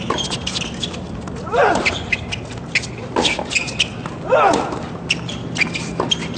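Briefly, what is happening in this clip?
Tennis rally on a hard court.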